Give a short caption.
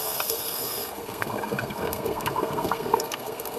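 Scuba breathing through a regulator heard underwater.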